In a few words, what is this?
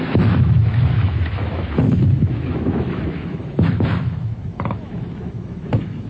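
gunfire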